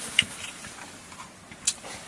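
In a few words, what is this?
metal plates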